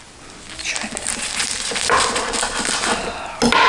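A knife cutting through a nori-wrapped sushi roll on a wooden chopping board: a run of small crackles as the seaweed wrapper gives, then one sharp knock near the end as the knife is set down on the board.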